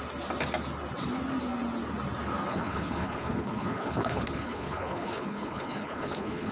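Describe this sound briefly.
Scattered light clicks and taps of a small screwdriver against hard plastic as a screw is turned on the underside of a toy remote-control car, over a steady background hum.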